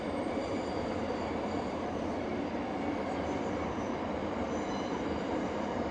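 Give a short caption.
Double-stacked intermodal container wagons rolling past: a steady rumble of steel wheels on rail, with thin, wavering high-pitched wheel squeal from the flanges on the curve.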